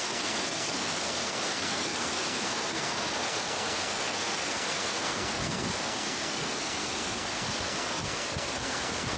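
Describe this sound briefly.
Mountain stream rushing and splashing over boulders in white-water runs: a steady, even rush of water.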